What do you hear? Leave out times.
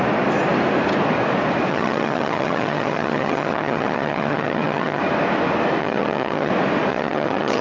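Steady, even rushing noise of airport apron background, with a few faint ticks.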